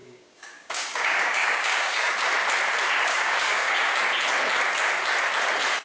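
Audience applauding, a dense steady clapping that starts about a second in and cuts off abruptly near the end.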